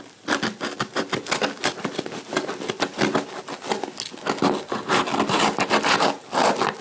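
A blunt knife sawing and scraping through the packing tape and cardboard of a parcel, in a quick run of short rasps that get louder near the end.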